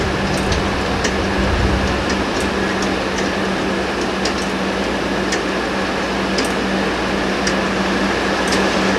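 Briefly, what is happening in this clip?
3D-printed plastic pendulum clock ticking, its escapement giving regular faint clicks over a steady hiss and hum.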